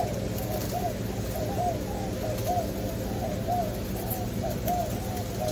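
Spotted doves cooing, short arched coo notes repeating about twice a second and overlapping at slightly different pitches, over a steady low hum.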